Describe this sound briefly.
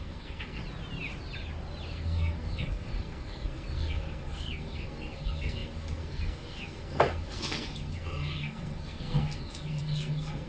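Chickens and small birds chirping in the background, with a low hum and a few sharp clicks of handling.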